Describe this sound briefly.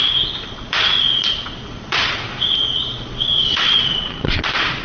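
Fireworks going off: about eight sharp, irregular bangs, each with a short echoing tail.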